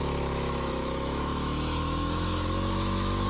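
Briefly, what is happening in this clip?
Kawasaki KLX300's single-cylinder four-stroke dirt-bike engine idling with an even pulse.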